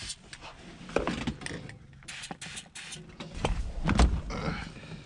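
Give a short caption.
A stiff car-seat adjuster mechanism being greased and worked by hand: scattered metal clicks and knocks.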